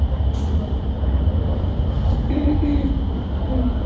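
Room tone in a lecture room: a steady low rumble with a thin, faint high whine, and a faint, brief voice-like sound about two and a half seconds in.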